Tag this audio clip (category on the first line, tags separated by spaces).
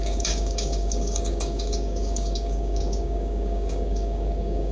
Sound effects > Other
poop shit toilet